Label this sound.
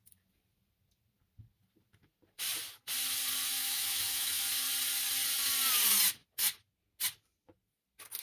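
power tool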